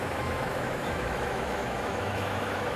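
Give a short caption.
Large truck's diesel engine running steadily, with a low rumble under an even mechanical noise.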